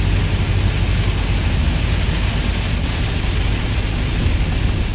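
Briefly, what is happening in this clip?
Heavy rain falling hard on a moving truck's windscreen and cab, over a steady low rumble from the engine and the tyres on the wet road.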